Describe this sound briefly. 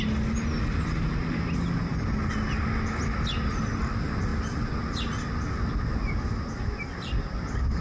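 Birds chirping.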